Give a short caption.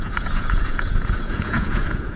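Muffled knocks, clicks and rubbing of a GoPro camera shifting inside its sealed waterproof housing, over a low rumble and a steady hum. It gets louder.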